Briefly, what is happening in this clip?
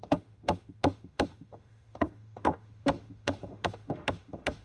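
A claw hammer striking the wooden corner of a raised garden bed as a child assembles it.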